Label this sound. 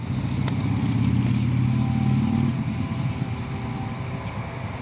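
vehicle engine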